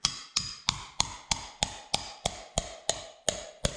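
Hammer striking a metal piece held against a pipe set in a concrete wall, about three steady blows a second, each ringing briefly. The blows drive the torch-heated pipe, now breaking loose, out through the wall.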